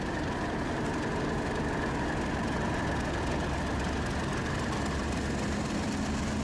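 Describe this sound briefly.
Preserved British diesel train's engine running loudly and steadily, with a deep rumble and a few steady tones held throughout.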